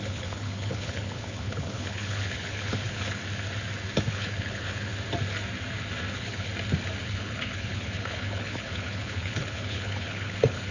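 Minced beef with peppers and tomatoes sizzling in a frying pan as a spatula stirs it. The spatula scrapes and taps the pan now and then, most sharply about four seconds in and near the end, over a steady low hum.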